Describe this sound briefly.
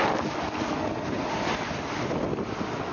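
Wind buffeting the microphone and water rushing and splashing past the hull of a small sailboat under way in choppy water.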